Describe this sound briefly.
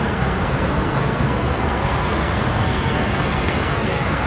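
Road traffic at a busy multi-lane city intersection.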